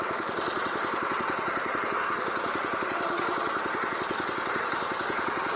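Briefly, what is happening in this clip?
Small single-cylinder engine of a walk-behind power weeder running steadily while the machine is driven along under clutch and gear.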